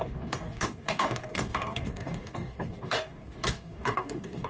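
Objects and furniture in a small room rattling and clattering as an earthquake shakes it: irregular sharp knocks over a steady low rumble.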